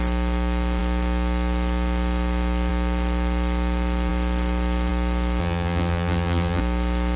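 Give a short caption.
Steady electrical mains hum on the audio feed: an unchanging low buzz with many evenly spaced overtones, under a constant hiss. No other sound stands out from it.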